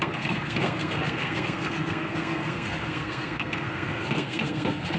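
Steady low hum and hiss of a street-food stall at a deep fryer, with a few sharp metallic clinks as the wire fry baskets are handled.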